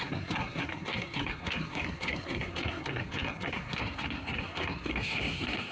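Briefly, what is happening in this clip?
Small boat engine running steadily with a rapid, even knocking beat.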